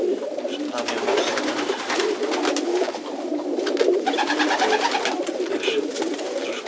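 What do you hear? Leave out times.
Many racing pigeons cooing continuously in a loft, a dense, overlapping murmur, with scattered clicks and rustles as a bird is handled.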